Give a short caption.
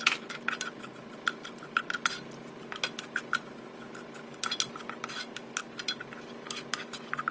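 A spatula stirring chilli sambal in a saucepan, clicking and scraping against the pot in quick, irregular strokes.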